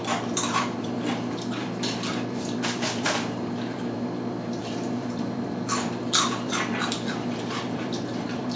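Crunching of crunchy snack chips being chewed, with small crackles and clicks from chips picked off plates, in clusters near the start, around two and a half seconds in and around five and a half to six and a half seconds in. A steady low hum runs underneath.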